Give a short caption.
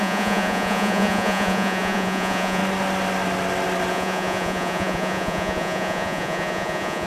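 Motorcycle engine running under road wind noise, picked up by a bike-mounted action camera while riding. The engine note sinks slowly as the bike eases off.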